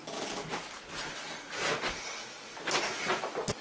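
Rustling and knocking of a person shifting about, with a sharp click near the end.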